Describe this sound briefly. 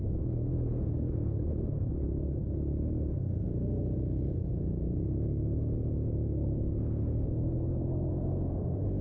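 Honda TRX90 mini quad's small engine running hard around a dirt track, its pitch rising and falling with the throttle through the turns. Heavy wind rumble on the microphone runs under it.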